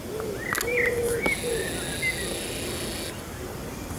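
A few short bird chirps, with two sharp clicks, one just before a second in and one about one and a half seconds in.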